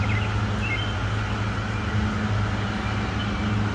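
Steady low machine hum, with a bird chirping briefly about a second in.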